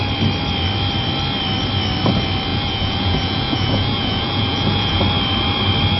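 3D printing pen's small filament feed motor running with a faint, steady high whine while it pushes melted plastic filament out of the nozzle.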